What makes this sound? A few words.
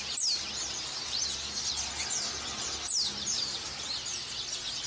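white-eye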